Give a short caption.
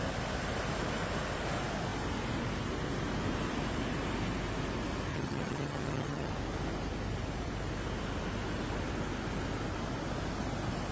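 Fast-flowing floodwater rushing steadily, a continuous rush of water.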